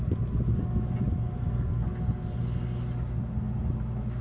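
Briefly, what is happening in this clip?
JCB 3DX backhoe loader's four-cylinder diesel engine running steadily under hydraulic load as the backhoe arm digs soil and swings the bucket.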